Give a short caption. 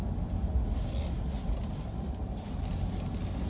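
Steady low rumble of a four-wheel-drive vehicle driving, heard from inside the cabin, with a few brief faint hisses.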